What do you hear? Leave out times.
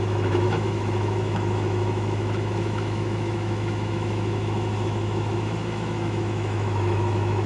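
JCB 3DX backhoe loader's diesel engine running steadily with a low, even hum while the backhoe arm digs into a dirt and gravel pile.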